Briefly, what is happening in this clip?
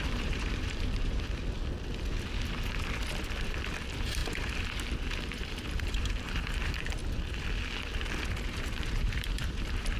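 Wind rumbling on the microphone as a mountain bike rides over a dirt and gravel trail, with scattered clicks and rattles from the tyres and drivetrain.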